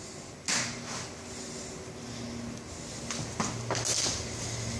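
A sharp knock about half a second in, then a cluster of lighter clicks and taps a few seconds later, over a steady low hum.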